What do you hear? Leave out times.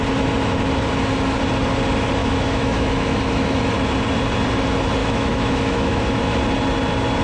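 John Deere S780 combine's diesel engine running steadily at a constant speed, with an even hum that does not change pitch.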